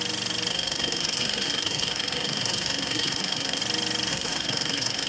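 Film projector running: a steady, rapid mechanical clatter with a whir.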